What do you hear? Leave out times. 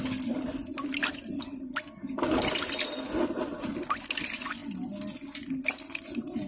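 Live sheat fish (catfish) thrashing in shallow water in a net, with many irregular wet splashes and drips.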